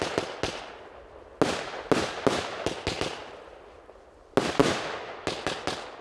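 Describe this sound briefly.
Lesli Präsident Pyro firework battery firing shot after shot.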